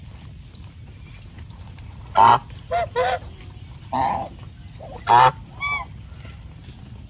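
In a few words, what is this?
goose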